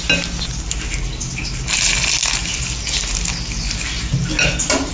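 Silicone spatula stirring and scraping rice flour being mixed with hot water in a bowl: soft, intermittent crumbly scrapes and rustles, a few strokes a couple of seconds apart, over a faint low hum.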